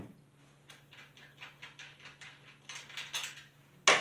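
Small metal clicks and clinks from a chainsaw plug wrench and the clutch-cover nut just undone with it, handled and set down on the table: a sharp click at the start, a run of light clicks, and another sharp click about four seconds in.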